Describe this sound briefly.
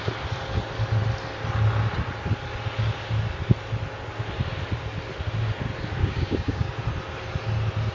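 Construction machinery running across the river.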